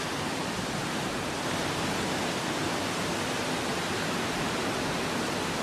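Ocean surf breaking on the beach, heard as a steady, even wash.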